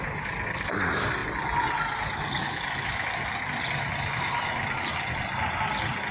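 Steady hum of city street traffic, with a sudden loud thump about half a second in.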